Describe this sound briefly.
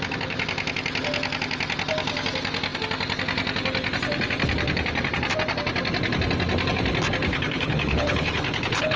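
Fishing boat's engine running steadily with a rapid, even chugging beat.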